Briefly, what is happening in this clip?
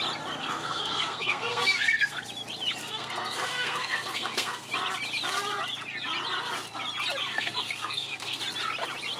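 A flock of young chicks peeping constantly.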